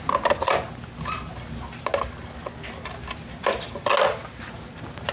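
A battery being handled and set into a portable radio's plastic battery compartment: a scatter of sharp clicks and knocks, loudest at about a second and a half and again around four seconds in.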